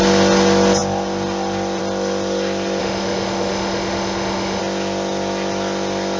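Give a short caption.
Air Power HP25 air compressor starting up after being reassembled.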